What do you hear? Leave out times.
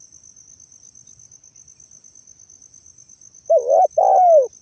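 Spotted dove cooing: seven short phrases of two or three coos each.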